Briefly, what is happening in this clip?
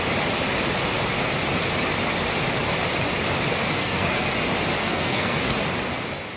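Creek water rushing and splashing over boulders in steady whitewater below a waterfall, a dense, even roar.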